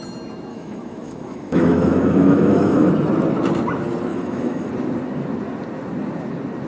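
Vintage tram running past close by on its rails. It comes in suddenly and loud about one and a half seconds in, then slowly fades as it moves away, over general street noise.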